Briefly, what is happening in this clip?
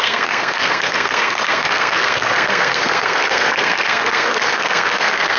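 Audience applauding, a dense steady clapping.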